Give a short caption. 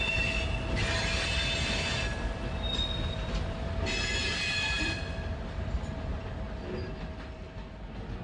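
Steel wheels of an ST44 diesel locomotive and open freight wagons squealing against the rails while shunting. The high screech comes in several bursts.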